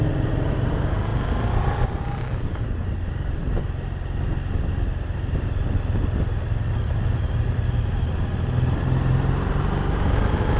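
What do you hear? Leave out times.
Cagiva Navigator motorcycle's V-twin engine running under way, with wind noise on the microphone.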